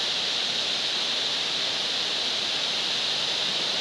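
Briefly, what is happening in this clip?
Heavy rain pouring steadily, a dense even hiss that keeps the same level throughout.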